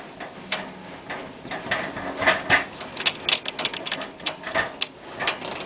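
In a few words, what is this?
loose object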